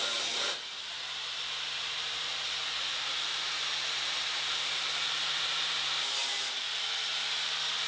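Angle grinders grinding down butt welds on the steel of a car's rear wheel flare. A large angle grinder opens with a motor whine. About half a second in, a small 3-inch 40-grit disc grinder with a high, thin whine takes over; it stops briefly and spins back up about six and a half seconds in.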